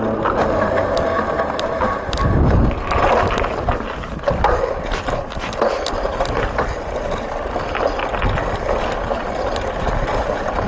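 Bicycle rattling and clicking as it rides over rough ground, with three sharp clunks from bumps near the middle.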